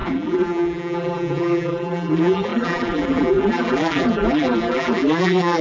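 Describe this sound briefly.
Dirt bike engine revving up and down as it is ridden, its pitch rising and falling with the throttle.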